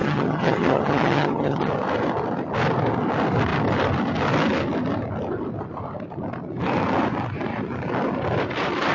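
Wind buffeting the microphone of a moving motorcycle, a loud steady noise that wavers in level, with road and engine noise underneath.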